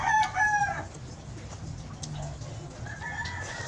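A rooster crowing once, a loud pitched call of about a second at the start, with a fainter steady high tone near the end.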